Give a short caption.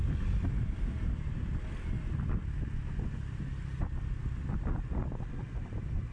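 A moving scooter's engine running under heavy wind buffeting on the microphone.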